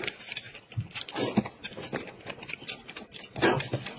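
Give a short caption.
Close-up eating sounds.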